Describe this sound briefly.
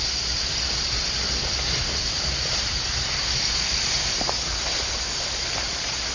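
Insects in the surrounding woods keeping up a steady, high, unbroken chorus, over a low rumble on the microphone and a few faint rustles.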